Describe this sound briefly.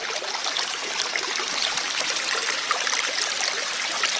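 Small rocky woodland stream running and spilling over a little fall of stones: a steady sound of flowing water.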